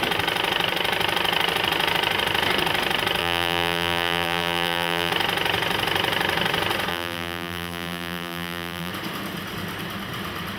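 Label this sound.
sewing machine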